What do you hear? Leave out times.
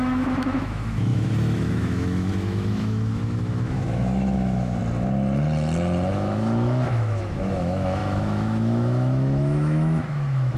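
Modified car engines accelerating hard, revving up through the gears.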